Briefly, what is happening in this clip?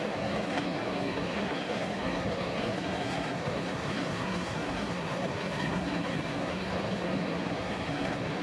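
Freight train cars rolling steadily past, steel wheels on rail giving a continuous rumble with thin steady squealing tones over it.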